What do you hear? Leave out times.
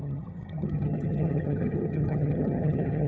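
Underwater sound picked up by a camera in its housing: a steady, muffled rush of water and bubbles.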